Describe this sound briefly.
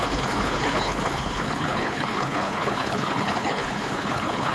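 Heavy rain falling on the roof and body of a small camper van, an even, steady hiss, with a low steady hum beneath it.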